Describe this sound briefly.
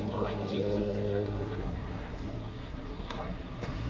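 An engine running at a steady pitch.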